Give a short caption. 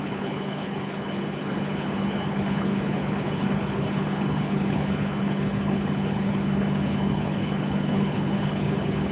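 W7 series Shinkansen train standing at the platform after arriving, its onboard equipment running with a steady low hum and a faint high whine.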